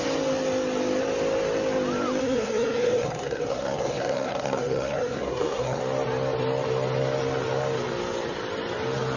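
A motor vehicle engine running at a steady, even pitch while wading through floodwater, over a hiss of rushing water.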